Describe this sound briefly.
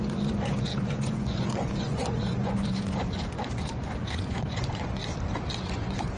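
Asphalt shingle being cut by hand with a cutting tool, a run of small crunching snips and clicks.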